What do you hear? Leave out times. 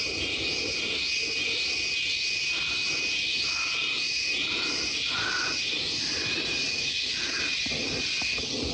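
Rainforest cicada chorus.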